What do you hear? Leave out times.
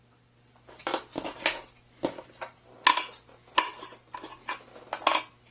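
Small metal parts, a steel washer among them, clinking and knocking on the aluminium base plate of a hobby drill press as they are set down and moved about.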